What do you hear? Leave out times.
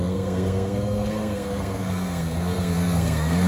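UAZ off-road vehicles' engines revving hard through deep mud, the engine pitch rising and falling with the throttle.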